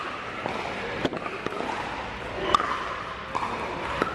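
Sharp pocks of pickleball paddles striking the plastic ball on nearby courts in a large indoor hall: a handful of hits at irregular intervals, with people talking in the background.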